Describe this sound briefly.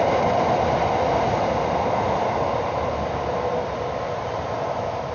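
Hitachi AT-100 electric multiple unit pulling out of a station: a steady low hum while it stands.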